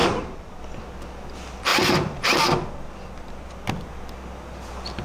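Bosch GO 2 cordless screwdriver's motor running in three short bursts, each rising in pitch as it spins up. It is set going by pushing the bit against a door-hinge screw to back the screw out.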